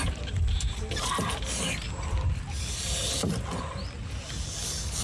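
Cleaver chopping an onion on a wooden chopping board: four sharp knocks, about one every two seconds.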